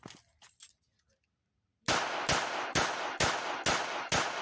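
Six shots from a Colt Detective Special .38 Special snub-nose revolver, fired at an even pace about half a second apart, starting about two seconds in, the last echoing away. A few faint clicks come before the first shot.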